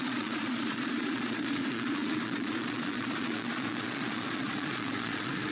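Vickers VC10's four rear-mounted Rolls-Royce Conway jet engines running at high power on the runway: loud, steady jet noise with a low drone that rises slightly in pitch toward the end.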